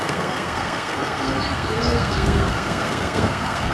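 Wind buffeting the microphone in gusts, with a low rumble that swells about two seconds in, over a steady outdoor background with a few faint high chirps.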